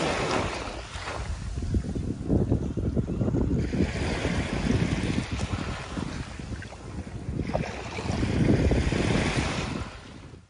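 Small sea waves washing in and draining back against a bank of beached dead seagrass, in a steady rush with two louder surges: one about a second in and one near the end.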